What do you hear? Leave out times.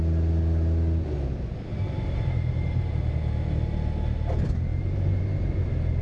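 Cessna 172's four-cylinder piston engine and propeller running, heard from inside the cockpit during a ground roll on the runway.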